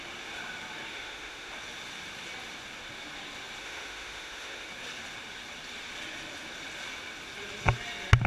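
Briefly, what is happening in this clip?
Steady rush of a stream flowing through a cave, with water splashing as people wade over rocks.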